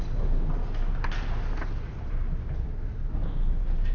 National and University Library, Ljubljana, Slovenia - reading room
sounds of ”silentio! spaces: wooden floor, chairs, desks, pencils, books, papers, steps, automatic door ...